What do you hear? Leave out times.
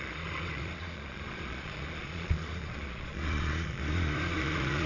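Small single-cylinder all-terrain vehicle engine running under way on pavement, with wind rushing over the microphone.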